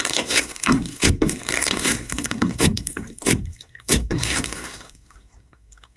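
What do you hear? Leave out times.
Thick glossy slime, mixed with bits of clay and beads, being stretched and squeezed by hand.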